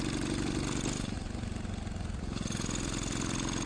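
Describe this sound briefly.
Yamaha SR400's single-cylinder four-stroke engine and exhaust.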